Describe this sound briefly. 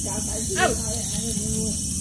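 Soft voices talking over a steady high-pitched chorus of insects.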